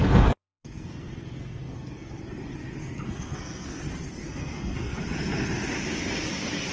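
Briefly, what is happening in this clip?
Pakistan Express passenger coaches rolling past close by: a steady rolling noise of wheels on rail with a high hiss.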